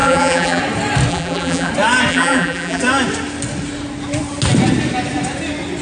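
Spectators' voices echo in an indoor soccer arena over a steady low hum. About four and a half seconds in comes one loud thud of the soccer ball being struck.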